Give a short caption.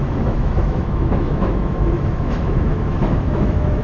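Electric train running, heard from on board: a steady rumble of wheels on the rails.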